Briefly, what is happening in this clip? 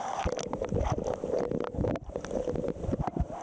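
Lake water splashing and sloshing over a camera held at the surface next to a swimming dog, in irregular bursts with low thumps.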